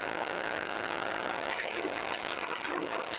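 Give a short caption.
Toyota GR Yaris AP4 rally car's engine heard from inside the cabin at speed.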